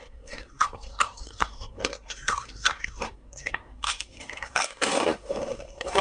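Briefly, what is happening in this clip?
Biting and chewing frozen buckwheat ice discs, some coated with matcha powder: a dense, continuous run of crisp cracks and crunches.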